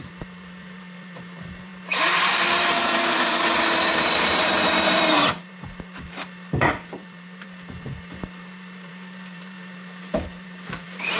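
Cordless drill spinning up and running for about three seconds, then starting again near the end, with a few knocks and clicks between the two runs.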